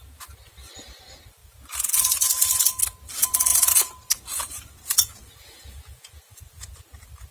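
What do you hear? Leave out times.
Sokol-2 Avtomat 35mm rangefinder camera being worked by hand.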